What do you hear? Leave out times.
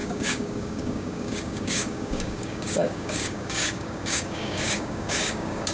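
Orange peel being zested on a hand-held rasp grater.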